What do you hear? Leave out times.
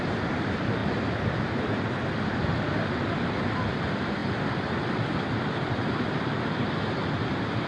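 A rocky mountain creek rushing over boulders: a steady, even rush of water with no let-up.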